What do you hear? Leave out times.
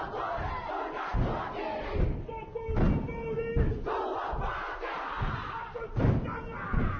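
Kapa haka group performing a haka: many voices chanting and shouting in unison, punctuated by repeated heavy thumps of stamping feet and body slaps.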